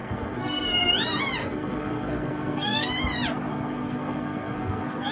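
Cat meowing: three drawn-out, high-pitched calls about two seconds apart, each rising and then falling in pitch.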